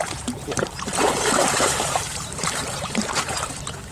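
A big hooked fish thrashing and splashing at the water's surface in irregular bursts, loudest about one and a half seconds in and dying down near the end.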